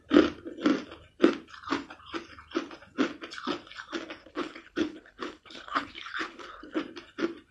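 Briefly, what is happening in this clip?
Crushed ice being bitten and chewed close to the microphone.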